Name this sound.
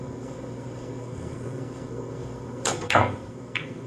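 billiard balls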